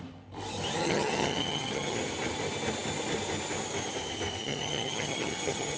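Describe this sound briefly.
Handheld electric drum drain snake (RIDGID K-45) spinning its cable down a blocked shower drain.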